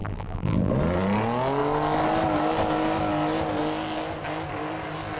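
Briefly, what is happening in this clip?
Car engine revving hard for a burnout on a dirt lot, with the wheels spinning.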